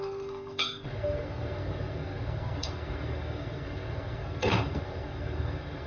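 A glass pot lid set down onto a stainless steel pot with a sharp clink about four seconds in, after a lighter click a couple of seconds earlier. A low steady rumble runs underneath.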